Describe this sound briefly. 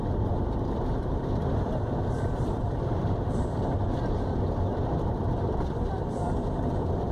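Van engine heard from inside the cabin while driving, its drone rising slowly in pitch as it pulls.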